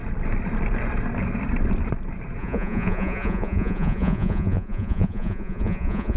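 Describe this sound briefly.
Mountain bike rolling over a dirt forest trail: steady wind rumble on the microphone, with frequent clicks and rattles as the bike goes over bumps.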